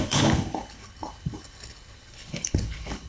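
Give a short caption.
Steel mixer-grinder jar knocking against an aluminium kadai as ground masala paste is emptied into it.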